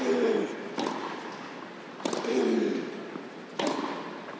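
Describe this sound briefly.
A long tennis rally on grass.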